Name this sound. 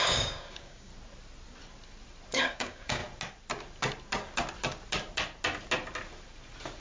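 toy figurine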